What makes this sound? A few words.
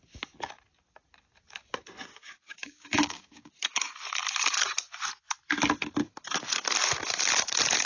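wrapper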